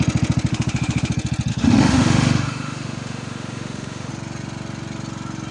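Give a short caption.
Craftsman riding lawn mower being started with its key: a few clicks.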